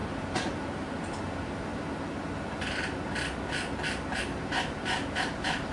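Computer mouse clicking: a single click about half a second in, then from about three seconds in a run of about nine even clicks, roughly three a second.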